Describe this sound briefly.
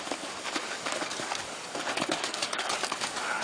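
Hoofbeats of a grey horse cantering on a sand arena, a steady run of soft strikes.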